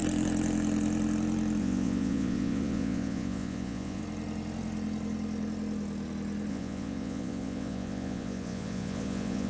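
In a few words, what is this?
motorcycle engine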